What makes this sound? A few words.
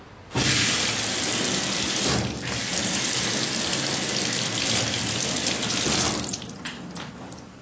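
water tap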